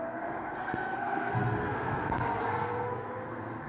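Distant air-raid siren wailing, its tone slowly rising in pitch, with a sharp double click about two seconds in.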